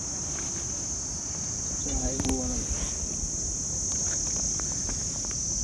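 Insects chirring in a steady, faint, high-pitched drone that does not let up. A voice speaks briefly about two seconds in.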